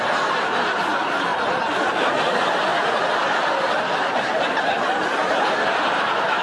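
Studio audience laughing, a steady, dense wash of many people's laughter.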